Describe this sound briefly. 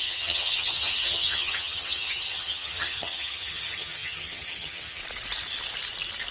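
Whole fish frying in hot oil in a pan over a campfire: a steady sizzle with small scattered crackles, slowly fading.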